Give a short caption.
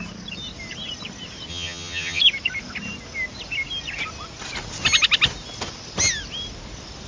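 Outdoor ambience of several birds chirping and calling.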